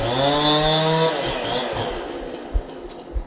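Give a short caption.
An engine revving up.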